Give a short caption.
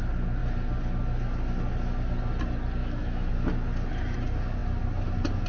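Trane outdoor air-conditioning condensing unit running steadily, its compressor and condenser fan giving a low, even hum, as the system is pumped down.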